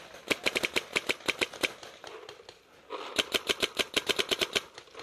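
Paintball marker firing two rapid strings of shots, about a dozen sharp pops each at roughly eight a second. The first string starts half a second in and the second about three seconds in, with a short pause between them.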